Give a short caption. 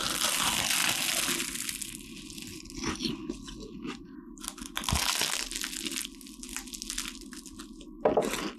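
Flaky, crisp croissant pastry crackling and crunching as it is torn apart and bitten, with close-miked chewing and small crumb crackles in between. The loud crackling comes in four or five bursts, over a faint steady low hum.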